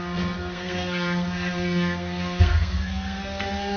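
A steady low electrical or motor hum with a row of overtones, with a dull thump about two seconds in and a short sharp hiss near the end.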